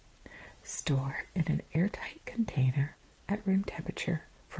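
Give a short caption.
A woman's soft-spoken, near-whispered speech.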